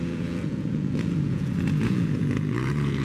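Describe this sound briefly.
Racing ATV engines revving hard, their pitch rising and falling as the quads throttle up and ease off, with more than one engine heard at once.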